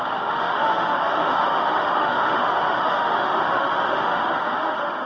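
Audience applauding in an old live concert recording, a dense, steady clapping that fades out near the end.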